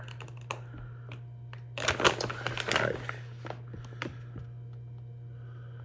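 Plastic snack bag of steak strips being handled, crinkling and rustling in a burst about one and a half seconds in, with a few scattered small crackles, over a steady low hum.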